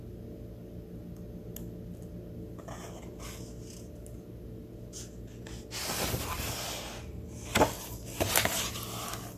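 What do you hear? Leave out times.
A book's paper pages being handled and turned by hand.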